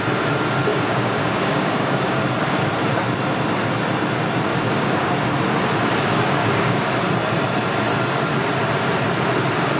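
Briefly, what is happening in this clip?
Steady, even roar of a commercial kitchen's running equipment, such as its exhaust fans.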